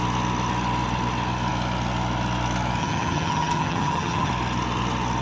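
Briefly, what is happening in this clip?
Kubota A211N compact tractor's diesel engine running steadily under load while it pulls a disc plough through dry soil, with a steady high whine alongside the engine note.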